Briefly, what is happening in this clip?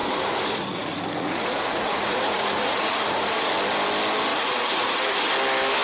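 Superstock speedway car's V8 engine heard from inside the cockpit, running hard at high revs with the throttle eased off briefly several times before picking up again.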